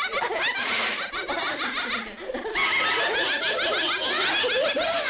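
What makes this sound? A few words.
laughter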